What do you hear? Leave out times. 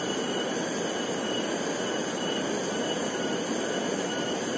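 Steady forest ambience dominated by a chorus of buzzing insects, with high pulsing whines over a dense hiss.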